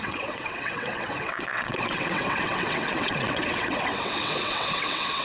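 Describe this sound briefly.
Scuba diver breathing through a regulator underwater.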